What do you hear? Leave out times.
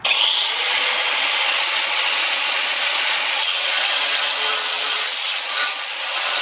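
Angle grinder grinding a rusty square steel tube.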